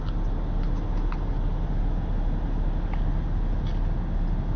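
Steady low rumble of a semi truck's idling diesel engine, heard from inside the cab, with a few faint clicks.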